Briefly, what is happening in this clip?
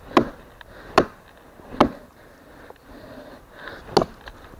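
Nine sharp blows of a hand tool striking wood.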